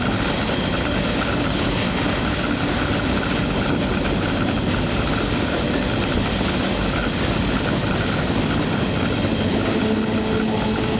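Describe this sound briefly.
Freight train rolling along at speed, heard from on board: a loud, steady rolling noise of the cars running on the rails.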